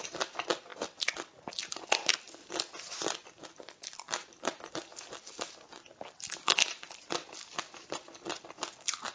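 Biting and chewing a chocolate-shelled, cream-filled dome cake: many short, irregular crunches and crackles of the chocolate coating breaking, mixed with wet mouth sounds of chewing the cream.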